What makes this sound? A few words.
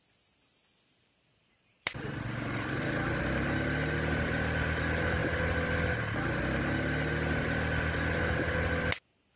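toy tractor motor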